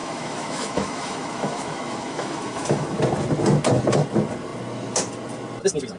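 Knocks and clatter of objects being handled, bunched together about two and a half to four seconds in, then a single sharp click near the end, over a steady background noise.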